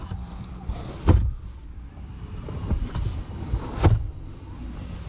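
Cabin sound of a CAOA Chery Tiggo 8's 1.6 petrol engine and tyres on the move, a steady low rumble. Two sharp knocks cut through it, one about a second in and one about four seconds in.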